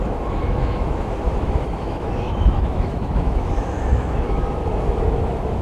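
Boeing 777 jet engines giving a steady low rumble as the airliner flies its landing approach.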